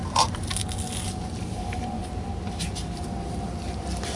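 A few short metallic clicks of a ring spanner being fitted onto a car's gearbox mounting bolt, one shortly after the start and a sharper one near the end, over a low steady hum.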